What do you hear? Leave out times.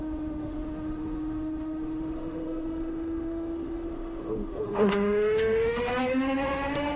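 Kawasaki Ninja sport bike's engine holding a steady note while cruising.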